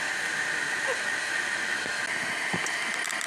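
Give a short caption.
Steady high-pitched hissing drone of outdoor ambience.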